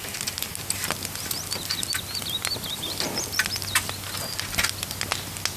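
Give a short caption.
Campfire of partly damp firewood crackling with irregular sharp snaps and pops. Birds call faintly in the background.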